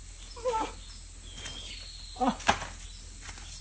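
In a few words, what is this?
outdoor ambience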